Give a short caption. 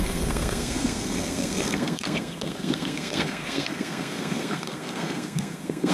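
Rustling and scraping as clothing and fishing gear are handled.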